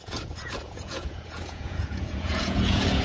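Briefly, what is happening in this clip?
A knife scraping and cutting at a fish on a wooden board.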